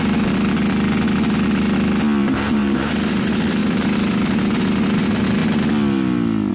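Dirt bike engine revved and held at high revs, dipping briefly about two seconds in, then the revs falling away near the end.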